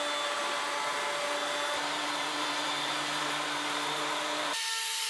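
Table-mounted router running at speed, its flush-trim pattern bit cutting a maple board fed along it: a steady whine with cutting noise. The sound changes abruptly near the end.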